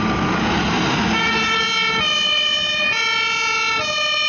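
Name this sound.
fire engine siren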